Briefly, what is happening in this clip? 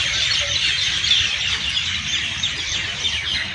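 A dense, unbroken chorus of many birds chirping together in a tree at dusk, a flock of common mynas (laliyan) gathering to roost, over a low rumble of wind on the microphone.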